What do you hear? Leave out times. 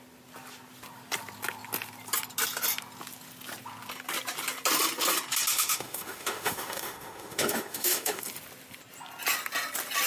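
Handmade metal camping wood stoves and their parts being handled and set down on gravel: irregular clanks and clicks of metal.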